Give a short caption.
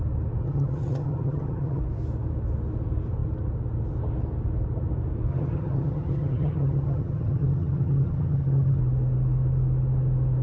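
A car driving on a paved road, heard from inside the cabin: a steady low rumble of engine and tyres.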